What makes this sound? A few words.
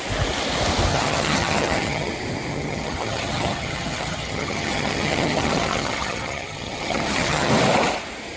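ocean waves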